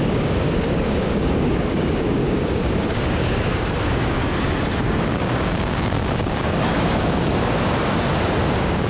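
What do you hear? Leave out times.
Wind rushing over a helmet camera's microphone in wingsuit flight, loud and steady.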